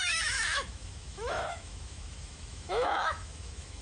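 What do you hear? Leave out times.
Japanese macaque screaming: a series of about six loud, wavering calls in irregular bursts.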